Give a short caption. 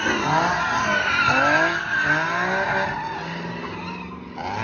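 Car engine revving hard and falling back over and over, with tires squealing.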